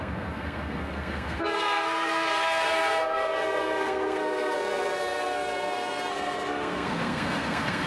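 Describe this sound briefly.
A diesel freight train passes.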